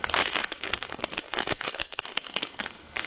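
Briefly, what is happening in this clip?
Packaging being crinkled in the hand.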